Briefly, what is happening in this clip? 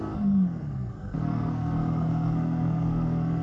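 Honda CB300R's single-cylinder engine through its stock exhaust, running at a steady cruising pitch.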